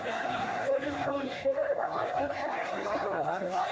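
A crowd of marchers talking at once: a babble of many overlapping voices, with no single speaker standing out.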